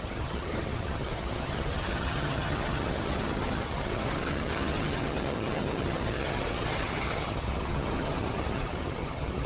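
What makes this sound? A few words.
ocean surf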